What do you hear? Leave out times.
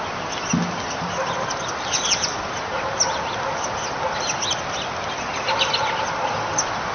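A large flock of American robins calling as it flies overhead.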